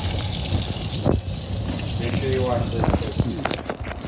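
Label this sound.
water tap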